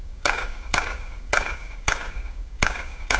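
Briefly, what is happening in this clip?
ZEV ISI Speedgun pistol firing in quick strings.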